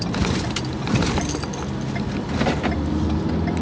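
Car engine running, heard from inside the cabin as the car pulls out of a parking space, with scattered light clicks and rattles.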